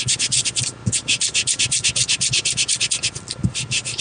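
Small round ink applicator rubbed quickly back and forth over a thin, old book page, distressing it with distress ink: faint, even scratchy strokes, about six a second, with a brief break about a second in.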